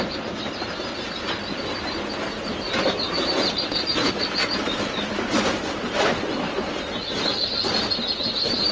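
Partridge chicks peeping in a rapid high chorus, with knocks and scuffs of cardboard chick boxes being tipped and set down. The peeping fades for a couple of seconds midway and comes back about seven seconds in.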